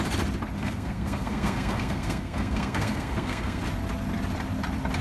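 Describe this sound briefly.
John Deere 330 excavator's diesel engine running steadily, heard from inside the cab, with occasional light clicks.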